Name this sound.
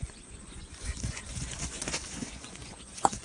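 goat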